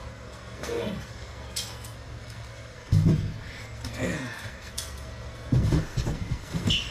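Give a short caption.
A cardboard water heater box being cut on an angle and handled: scattered knocks and thumps of the box being moved.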